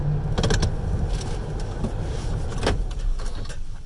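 Automatic brush car wash heard from inside the car: a steady low rumble, with a few sharp clicks, once under a second in, once near three seconds and once at the very end.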